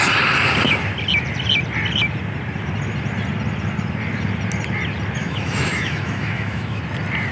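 Birds chirping in short scattered calls over a faint steady low rumble, after a brief burst of noise in the first second.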